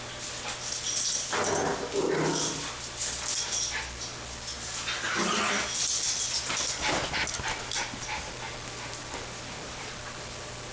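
Small dog vocalising in two short bouts, about one and a half and five and a half seconds in, with scattered light clicks between.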